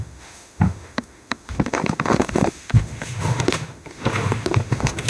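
Irregular knocks, clicks and rustling from a handheld phone being carried and handled while it films.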